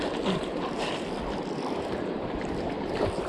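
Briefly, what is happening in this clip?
Shallow mountain stream rushing steadily over rocks and gravel.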